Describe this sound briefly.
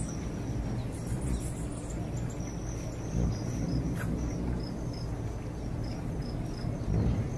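Outdoor ambience: a steady low rumble under a scatter of short, high chirps.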